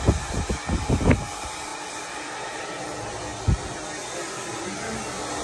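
Electric hair clippers running with a steady buzz during a haircut. A quick run of low thumps comes in the first second and a half, and one more a little before four seconds.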